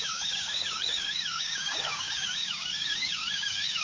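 Spinning reel being cranked to bring in a fish after a bite, giving a steady whine that wavers up and down in pitch about twice a second.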